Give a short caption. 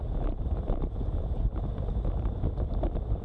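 Wind buffeting the microphone of a bike-mounted action camera while riding at about 30 km/h, a loud steady rumble with a faint high whine.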